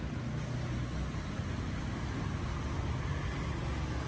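Steady roadside traffic noise: a continuous rumble of passing vehicle engines.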